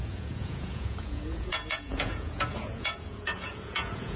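Metal spatula striking a flat iron tawa, sharp clacks about twice a second starting nearly one and a half seconds in, as pieces are turned and chopped in gravy. A steady low rumble runs underneath.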